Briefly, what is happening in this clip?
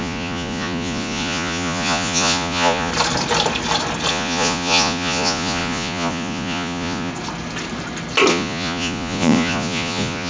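Chicken broth being poured into a saucepan of butter-and-flour roux while a silicone whisk stirs it: a steady liquid sound with light scraping and small ticks.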